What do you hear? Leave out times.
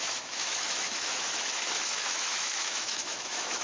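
Cardboard shipping box being opened.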